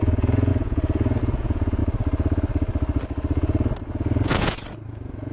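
Kawasaki Brute Force 300 ATV's single-cylinder four-stroke engine running with a steady pulsing beat as it works through snow. About four and a half seconds in there is a short, loud scrape, and then the engine drops back to a quieter idle.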